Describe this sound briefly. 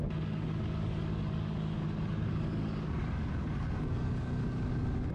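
Suzuki GS750's air-cooled inline-four engine running under way while the motorcycle is ridden, its note stepping up and down several times with throttle and gear changes.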